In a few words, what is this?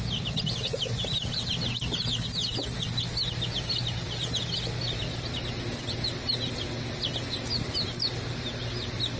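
chicks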